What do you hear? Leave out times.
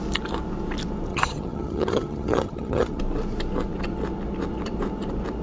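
Close-miked chewing of crisp, spicy bamboo shoot pieces.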